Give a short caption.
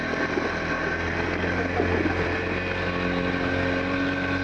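Motorboat engine running steadily at an even pitch while the boat is underway, with the rush of water from its wake.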